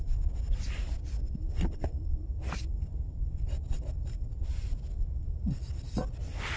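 Scratching and rustling handling noises with a few sharp clicks, as hands work cord around wooden stakes and handle a machete.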